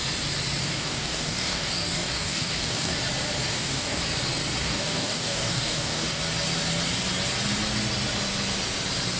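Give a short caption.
Aerosol spray paint can spraying in one long, unbroken hiss.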